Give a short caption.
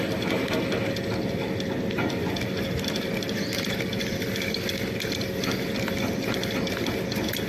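A spinning reel cranked steadily as line is wound in, its gears giving a continuous whirring rattle, over a steady low hum.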